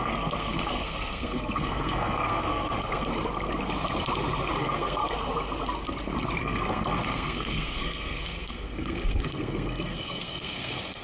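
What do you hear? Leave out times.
Muffled underwater ambience picked up through a camera's waterproof housing: a steady watery rush with a few small clicks scattered through it.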